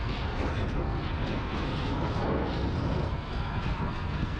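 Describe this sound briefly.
Riding a Dualtron X2 Up electric scooter: a steady, loud rush of wind buffeting the microphone and road noise, with a faint drone from the running scooter underneath.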